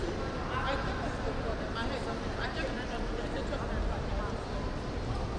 In der Einkaufspassage. Klänge von Menschen die auf dem Steinboden gehen. Vorbeigehen an verschiedenen Ladenlokalen. Der Hallraum der hochreflektiven Stein und Glass Architektur.
Inside the shopping gallery. people walking on the stone floor, passing by several open stores. the reverb of the high reflecting glass and steel roof.
Projekt - Stadtklang//: Hörorte - topographic field recordings and social ambiences
Essen, Germany, May 2011